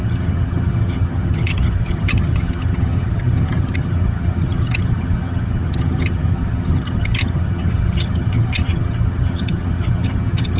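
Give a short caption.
Handheld plastic water ring-toss toy being handled: scattered small plastic clicks and taps over a steady low rumble.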